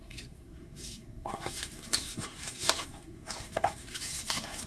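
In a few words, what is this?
paper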